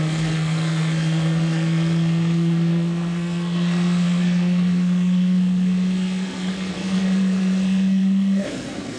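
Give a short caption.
Boeing 777-300ER's GE90 jet engines running on the ground. A low whine rises slowly in pitch and grows louder over most of the stretch.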